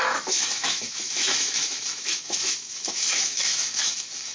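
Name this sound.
plastic bag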